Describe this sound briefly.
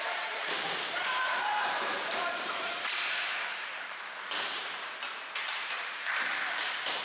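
Ice hockey play in a rink: sharp cracks of sticks on the puck and the puck hitting the boards.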